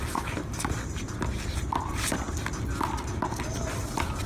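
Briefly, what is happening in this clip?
A rubber handball in a one-wall handball rally: about a dozen sharp slaps of the ball on hands, wall and pavement, irregularly spaced and often in quick pairs.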